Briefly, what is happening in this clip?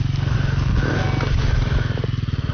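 Enduro dirt bike engine.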